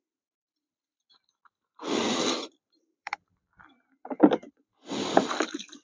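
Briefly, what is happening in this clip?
Intermittent rustling and scraping as a trap is handled on the ground, with a few sharp clicks.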